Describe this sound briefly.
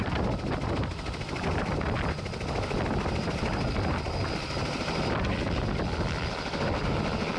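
Robinson R66 turbine helicopter lifting off from snow and climbing away close by.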